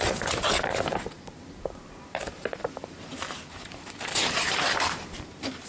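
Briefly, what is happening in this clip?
Rustling and crinkling of a cross-stitch kit's paper chart and plastic wrapping as they are handled.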